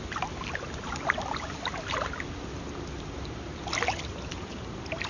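Gentle water lapping with scattered small drips and plinks, in two clusters: early on and again about three and a half seconds in.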